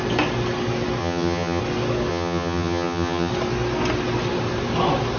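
Steady fan hum of running lab equipment with a fixed low tone, and a single light click about half a second in.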